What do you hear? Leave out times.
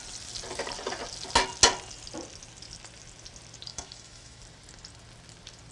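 Eggplant slices sizzling as they sauté in olive oil in a stainless steel skillet.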